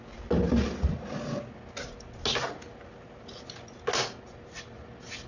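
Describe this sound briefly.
A wooden drawer box handled on a workbench: irregular knocks and thunks as it is set down, turned over and shifted.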